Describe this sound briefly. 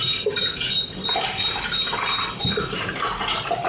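Whole milk glugging and splashing as a one-litre carton is poured into a stainless steel pot, with irregular gurgles from the carton's spout.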